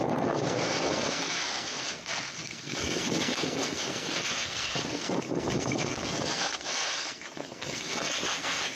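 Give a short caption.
Wind rushing over a body-worn camera's microphone during a fast descent of a snowy ski slope, mixed with the hiss of sliding on snow.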